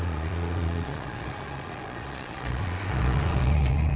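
Diesel locomotive at the head of a freight train, a steady low rumble as it approaches, growing louder about three seconds in.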